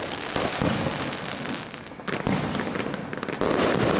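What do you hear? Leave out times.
Aerial fireworks shells bursting.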